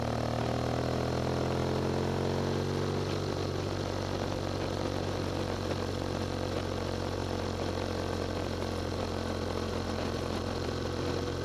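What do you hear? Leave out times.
Motorcycle engine running at road speed, with wind rushing past.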